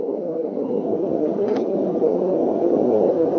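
A low rushing noise that swells steadily louder, with a short swish about one and a half seconds in.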